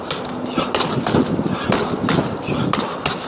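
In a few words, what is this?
punching bag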